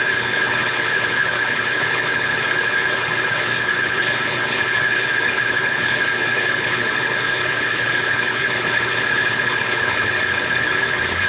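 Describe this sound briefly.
Metal lathe turning a 316 stainless steel bar, taking a 50-thousandths roughing cut.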